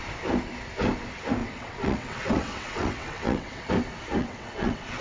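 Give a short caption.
Steam locomotive pulling away under load.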